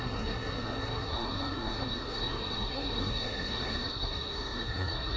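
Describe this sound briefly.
Double-stack intermodal well cars rolling past on steel rails: a steady rumble of wheels on track.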